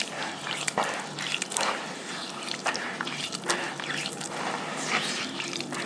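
Hands squeezing and kneading a wet grey paste in a plastic tub of shallow water: wet squelching of the mud with irregular small smacks and splashes.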